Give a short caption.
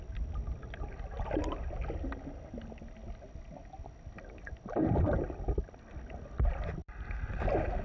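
Muffled underwater sound from a GoPro in its waterproof housing on a snorkeler's chest.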